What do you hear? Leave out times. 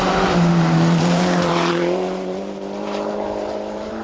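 Rally car engine at full throttle passing close on a gravel road.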